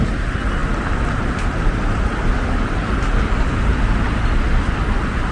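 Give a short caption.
Busy city-street ambience: a steady wash of traffic noise, with wind buffeting the microphone as a fluctuating low rumble.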